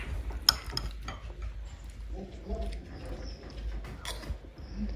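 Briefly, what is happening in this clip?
Metal spoon scraping and clinking against a ceramic bowl of oatmeal as it is eaten.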